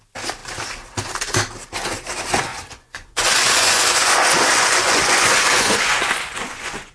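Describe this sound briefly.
Box cutter scraping through packing tape and cardboard being handled, in scattered scratchy scrapes and clicks.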